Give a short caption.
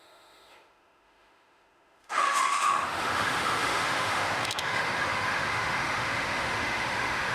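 A few faint clicks.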